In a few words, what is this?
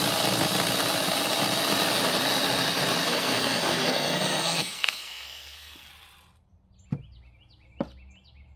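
chainsaw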